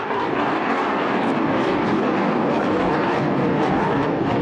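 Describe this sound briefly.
Loud jet engine noise from F/A-18 Hornet jets flying past.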